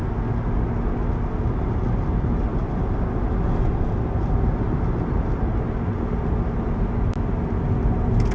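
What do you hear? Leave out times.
Steady road and engine noise inside a car's cabin at highway speed, a low, even rumble.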